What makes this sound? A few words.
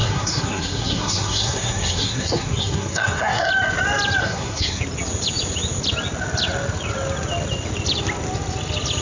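chicken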